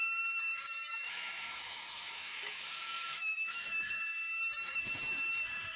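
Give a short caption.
Compact electric router running with a high whine.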